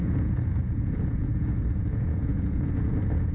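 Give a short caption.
Honda CB500X parallel-twin motorcycle cruising at highway speed: a steady rush of wind on the rider's camera over the engine's drone.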